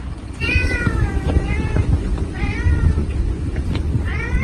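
Stray cat meowing three times, the first call the longest at about a second and a half, the other two shorter.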